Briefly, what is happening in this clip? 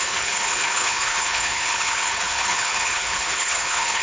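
Band sawmill running steadily with no wood in the cut: a constant high whine over a low hum.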